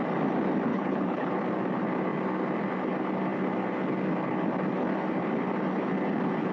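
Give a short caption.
Vitacci XMT 250 motorcycle engine running at a steady throttle at highway speed, about 70 mph, as an unbroken drone with rushing wind and road noise.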